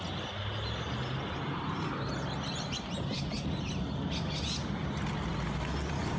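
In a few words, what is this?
vehicle engine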